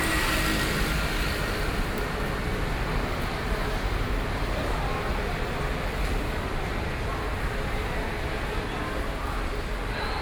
Central Park Station, Kaoshiung City - Walking through the station
Walking through the station